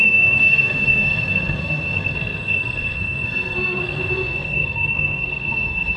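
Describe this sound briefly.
Freight train tank cars rolling past with a heavy rumble of wheels on rail.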